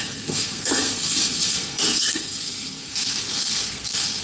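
A steel spoon stirring Byadagi dried red chillies roasting in a little oil in a nonstick kadai: the dry chillies rustle and crackle lightly, and the spoon knocks sharply against the pan twice, about one and two seconds in. The light crackling is the sign that the chillies are roasting and starting to crisp.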